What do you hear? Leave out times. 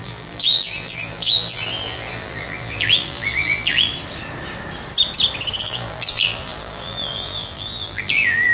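Orange-headed thrush singing in the rapid, chopped 'trotol' style.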